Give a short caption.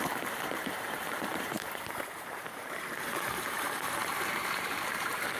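Heavy rain falling steadily on an umbrella overhead and on a flooded road.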